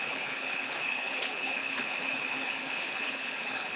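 A small high-speed electric motor running with a steady high-pitched whine.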